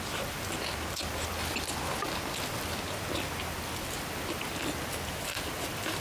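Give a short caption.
Close-up sounds of a person biting and chewing crisp leafy greens with grilled fish: scattered wet crunches and mouth clicks.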